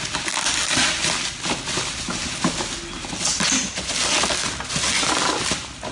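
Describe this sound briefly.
Bubble wrap and plastic packaging crinkling and rustling as a box is unwrapped by hand.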